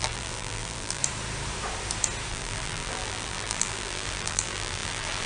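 Computer mouse clicking about six times at irregular intervals, each a quick press and release, picking sketch lines to trim, over a low steady hum.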